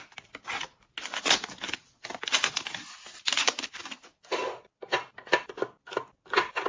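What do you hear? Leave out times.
Small boxes and packets being handled and sorted: a long run of light taps and clacks of cardboard and plastic being picked up and set down.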